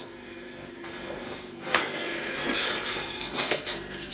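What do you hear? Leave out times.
Cords and tools being handled on a wooden workbench.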